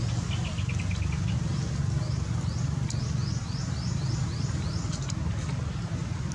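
A bird calling: a quick run of short notes, then a string of about a dozen short downward-sliding chirps, two or three a second, over a steady low rumble.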